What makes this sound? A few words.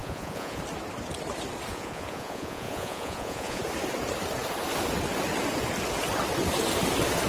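river rapids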